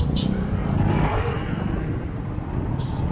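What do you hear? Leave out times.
Motorcycle engine running at low speed in slow city traffic, with road and traffic noise around it.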